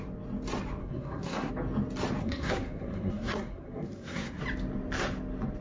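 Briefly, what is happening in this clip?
Chef's knife chopping spring onions on a plastic cutting board.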